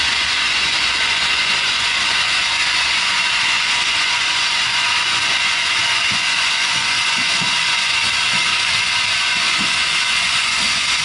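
Steam locomotive hissing steam loudly and steadily.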